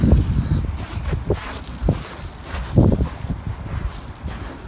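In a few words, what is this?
footsteps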